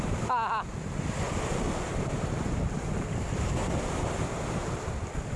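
Wind buffeting the microphone over waves washing at the sea shore. Just under half a second in, a brief wavering voice-like call, the loudest sound, starts and stops abruptly.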